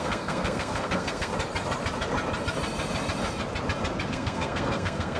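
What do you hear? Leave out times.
Achenseebahn metre-gauge rack steam locomotive No. 2 'Hermann' working past with its carriages: a quick, even beat of exhaust over a steady hiss of steam, with the carriages rattling on the track.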